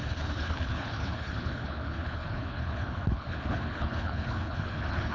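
Steady low rumble of idling fire-truck engines with wind on the microphone, broken by one sharp thump about three seconds in.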